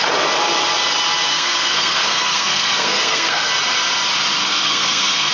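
A Fimaksan log-processing machine's rotating cutter head chipping wood off the side of a log, a steady, dense cutting noise with no pauses.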